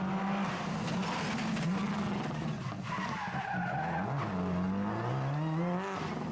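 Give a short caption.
Subaru WRX rally car's turbocharged flat-four engine revving hard, its pitch climbing again and again in short bursts of acceleration. The tyres squeal as the car slides sideways on tarmac.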